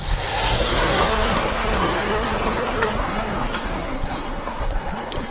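Semi-truck tractor without a trailer passing and driving off down the road, its engine and tyre noise easing as it goes, with wind on the microphone.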